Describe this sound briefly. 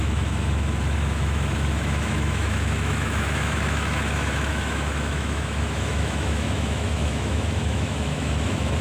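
State Railway of Thailand diesel-electric locomotive running, with a loud, steady, deep engine rumble.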